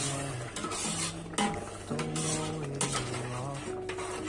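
Metal slotted spoon stirring and scraping a thick tomato sauce in a stainless steel pot, clinking sharply against the pot twice, about one and a half and three seconds in.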